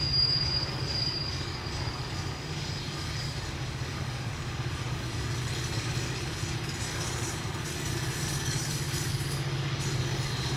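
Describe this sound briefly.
Double-stack intermodal freight cars rolling past: a steady low rumble of wheels on rail, with high-pitched wheel squeal coming and going as the wheel flanges grind through the curve.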